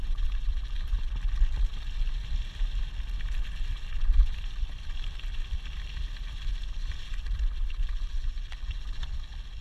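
Wind rumbling on the microphone of a handlebar-mounted action camera on a mountain bike rolling downhill over loose gravel, with the steady hiss of the tyres on the gravel and a few scattered clicks and rattles from the bike.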